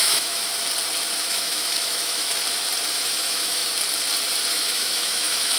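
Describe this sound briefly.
Bacon, onion and shrimp sizzling in a cast-iron wok while a wooden spatula stirs them, knocking and scraping against the pan in scattered clicks.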